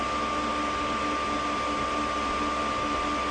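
Elegoo Neptune 2 FDM 3D printer running a print: a steady fan whir with a steady high whine, and a lower tone that breaks on and off as the print head moves. The stepper motors are nearly silent on their TMC2225 drivers, so the fan is the main sound.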